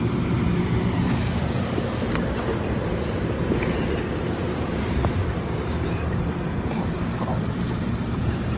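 Steady low rumbling noise of wind on the microphone, with a few faint ticks.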